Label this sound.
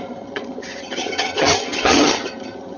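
spray can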